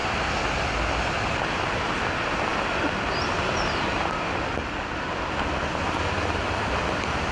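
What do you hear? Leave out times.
Steady traffic on a rain-soaked multi-lane highway: a continuous hiss of tyres on the wet road mixed with the running of many car and bus engines.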